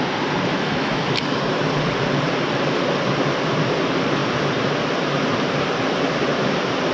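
Shallow rocky creek riffle running steadily, a constant rush of water over stones. One short sharp click about one and a half seconds in.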